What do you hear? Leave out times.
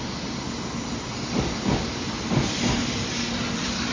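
A JR West 700 series Hikari Rail Star Shinkansen pulling out of a station and passing close by: a steady hum with many short wheel clicks.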